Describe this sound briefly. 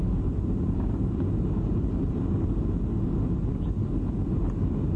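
Cabin noise of a Boeing 737-800 on approach with its flaps extended: a steady low rumble of airflow and CFM56-7B engines.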